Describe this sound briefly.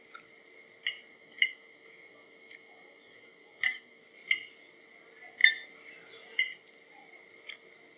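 A fork clinking and scraping on a dinner plate while spaghetti is eaten.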